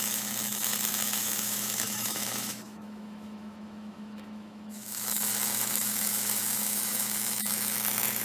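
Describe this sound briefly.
Electric arc welding on steel.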